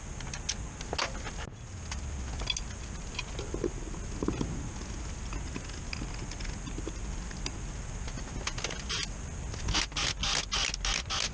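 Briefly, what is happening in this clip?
Metal parts and hand tools clinking and knocking during the reassembly of a Midland truck air compressor: scattered sharp clicks and taps.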